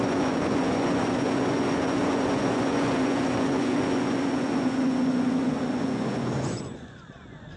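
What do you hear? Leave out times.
Wind rushing over the microphone of a camera mounted on the wing of a ParkZone T-28 RC plane, with the steady whine of the plane's electric motor and propeller at high throttle.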